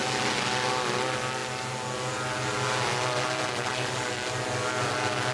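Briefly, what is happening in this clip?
Multirotor agricultural spraying drone flying low, its rotors giving a steady buzzing hum that swells louder a few times as it passes.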